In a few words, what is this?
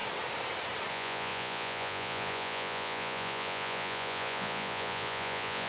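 rain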